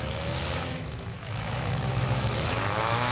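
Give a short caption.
Many midsize demolition derby cars' engines running and revving together, their pitch rising and falling over and over as the cars accelerate, push and back up.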